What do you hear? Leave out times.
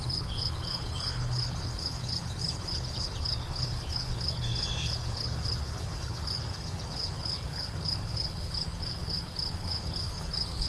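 Crickets chirping in a steady, evenly pulsed high trill, with short scattered bird calls over a low rumble of wind.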